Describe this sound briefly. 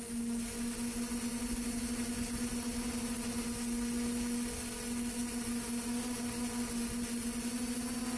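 Xugong multirotor's electric motors and propellers heard from its own on-board camera: a steady buzzing hum with one strong pitch that wavers slightly, over a constant hiss of rushing air.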